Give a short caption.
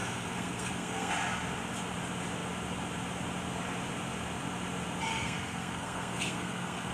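Steady workshop background noise with a constant low hum and occasional faint clatter.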